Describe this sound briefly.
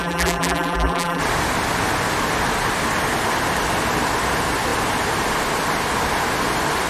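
Steady heavy rain hissing.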